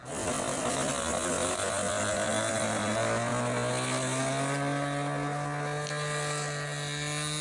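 An RC aerobatic plane's OS MAX 46 AX two-stroke glow engine at high throttle, close by, on its takeoff run. It starts abruptly less than half a second in, after a faint distant buzz. Its pitch climbs slowly as the plane gathers speed and lifts off.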